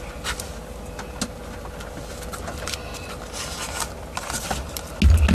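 A glue stick being rubbed over paper, with faint scrapes and small scattered clicks. About five seconds in, louder bumping and rustling start as the glued paper envelope is picked up and handled.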